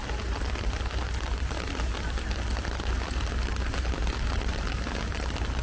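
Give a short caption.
Heavy rain falling on an umbrella: a dense, steady hiss of drops hitting it, with a steady low rumble underneath.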